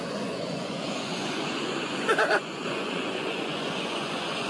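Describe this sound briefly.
Steady rushing wind noise on the microphone.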